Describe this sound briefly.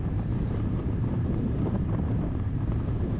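Wind buffeting the microphone of a moving vehicle, with the vehicle's road rumble underneath: a steady low rumble, with a few brief hissy swells.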